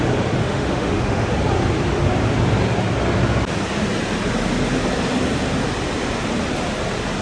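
Steady outdoor background noise: an even rushing hiss with a faint low hum underneath, unchanging throughout.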